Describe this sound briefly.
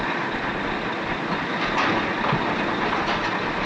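Heavy diesel boom truck's engine running steadily, with a constant rattling clatter over it.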